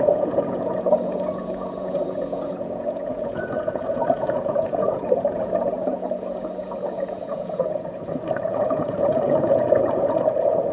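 Muffled underwater water noise picked up through an action camera's waterproof housing: a steady churning, gurgling wash.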